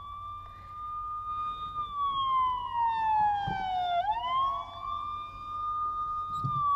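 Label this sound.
siren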